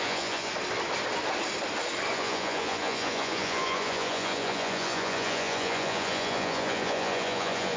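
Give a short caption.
Freight cars rolling past close by: steel wheels on the rails making a steady clatter and rumble, with faint, brief high wheel squeals now and then.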